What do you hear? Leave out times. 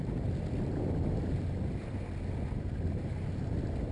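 Yamaha 70 hp outboard motor running at a slow trolling speed of about 1,200 RPM, a steady low rumble mixed with wind on the microphone and water washing past the hull.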